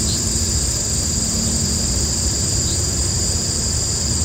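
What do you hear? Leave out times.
Steady, high-pitched chorus of insects trilling, with a low steady rumble underneath.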